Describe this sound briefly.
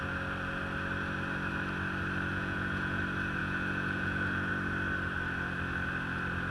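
Engine of a small off-road snow vehicle running steadily at cruising speed along a groomed snow trail, a low rumble under a steady high whine.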